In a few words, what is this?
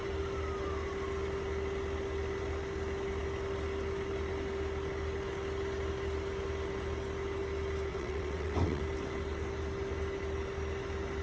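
siren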